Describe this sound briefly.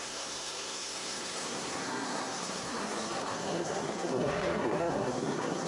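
Steady rain hiss.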